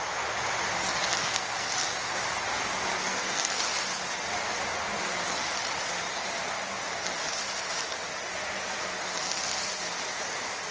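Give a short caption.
EGO Power+ cordless string trimmer running and cutting through thick grass: a steady hiss of the spinning line through the grass over a faint motor hum.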